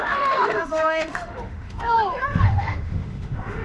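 Young players and spectators cheering and whooping in many overlapping high yells, celebrating the out that ends the half-inning.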